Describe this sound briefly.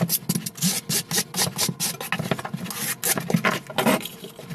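Notched steel trowel scraping and combing thinset mortar over the floor membrane in many quick, irregular strokes, with knocks and clatter of tile and tools.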